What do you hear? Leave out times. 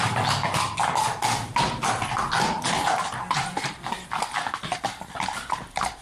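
Hooves of several horses on a tarmac road: a steady, uneven clip-clop of overlapping hoofbeats.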